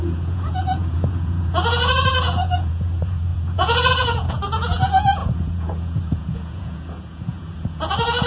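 Goat bleating four times, short wavering calls under a second each, three close together and the last a few seconds later, over a low steady hum.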